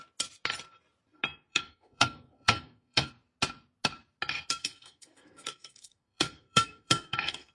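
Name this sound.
hammer on anvil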